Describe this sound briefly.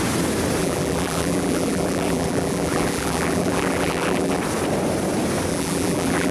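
Steady rush of wind buffeting the microphone and water streaming past a small boat under way, with a low steady hum from its motor underneath.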